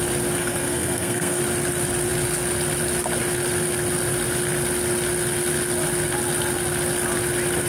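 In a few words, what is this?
engine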